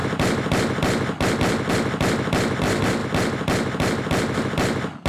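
Rapid, sustained volley of gunfire, several shots a second, breaking off for a moment near the end before carrying on.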